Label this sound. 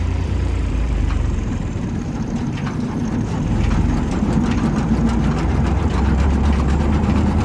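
tractor engine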